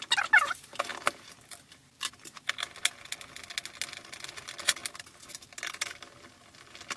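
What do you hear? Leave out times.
Screwdriver driving screws into the plastic housing of a Belvar KEM-36 electric meat grinder as it is reassembled, with the case handled and turned on the bench.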